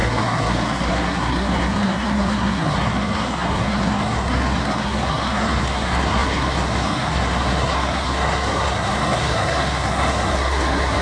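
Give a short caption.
Diesel engine of a loaded Scania logging truck running steadily at low speed, a constant low drone.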